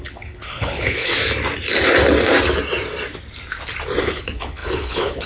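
Noodle slurping and chewing while eating kalguksu, with the loudest slurp about one and a half seconds in.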